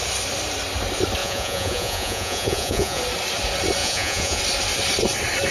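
A John Deere 4430's six-cylinder diesel and the Vermeer round baler it pulls, running steadily far off: an even hum and hiss with no change in engine speed.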